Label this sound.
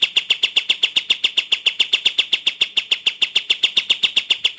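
crested jay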